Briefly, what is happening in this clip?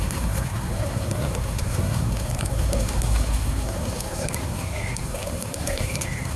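Flames of a disposable foil-tray charcoal barbecue burning, with scattered sharp crackles over a low rumble.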